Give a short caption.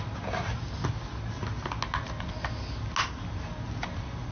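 Handling noise: irregular sharp clicks and knocks with some rustling as a plastic DVD case and the recording phone are handled and moved about.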